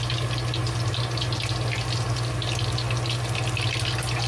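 Lion's head beef meatballs frying in hot oil in a wok: a steady sizzle full of small crackles and pops, over a low steady hum.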